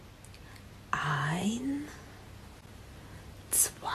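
A woman speaking softly in a breathy, near-whispered voice: one drawn-out sound rising in pitch about a second in and a short hiss near the end, over a low steady hum.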